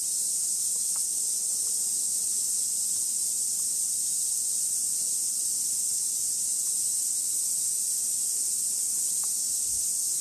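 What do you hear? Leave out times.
Chorus of cicadas making a steady, high-pitched hiss with no break.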